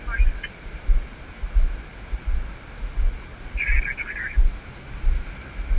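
Walking footsteps and the jostling of a body-worn camera, giving regular low thumps about one and a half times a second. About four seconds in there is a brief high-pitched burst of sound.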